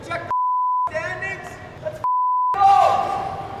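Two censor bleeps, each a steady single-pitched beep about half a second long, cut into a man's speech. About three-quarters of the way in, a louder echoing sound starts and slowly dies away.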